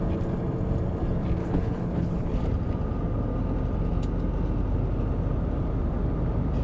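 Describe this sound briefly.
Engine and road noise of a moving vehicle heard from inside the cabin.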